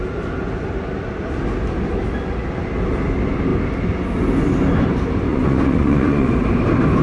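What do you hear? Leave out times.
Seoul Subway Line 5 electric train running, heard from inside the passenger car.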